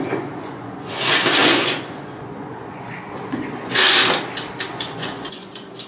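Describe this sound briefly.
Kitchen handling sounds: a plastic bag crinkling around frozen bread, a few knocks and scrapes, and a faint steady hum from a countertop toaster oven.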